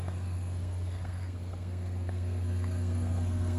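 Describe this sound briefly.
A large engine running steadily, a deep unchanging hum with overtones, with scattered soft footsteps in snow.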